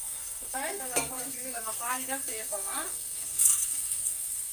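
Onions, green chillies and curry leaves sizzling steadily in oil in an aluminium kadai. A voice comes in for a couple of seconds in the middle, and a short rustle near the end as dry flattened rice (aval) is poured from a plastic bag into a steel pot.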